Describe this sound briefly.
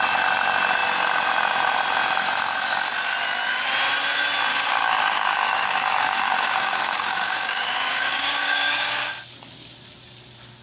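Skilsaw circular saw on a wheeled joint-cutting cart cutting out a concrete floor joint, with its dust-extraction vacuum running; a steady whine whose pitch dips and rises as the blade loads up in the cut.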